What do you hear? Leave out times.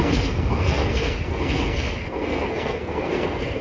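A Great Western Railway Class 800 Hitachi train passing close by at speed, with a rhythmic clatter of wheels as the coaches go past.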